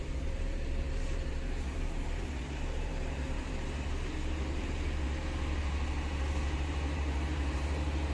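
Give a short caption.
Single-drum road roller's diesel engine running close by with a heavy, deep steady hum.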